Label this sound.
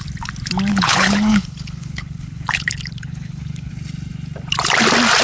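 water splashing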